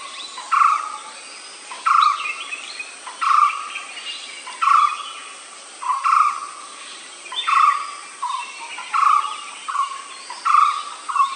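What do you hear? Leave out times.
Blue-throated barbet calling.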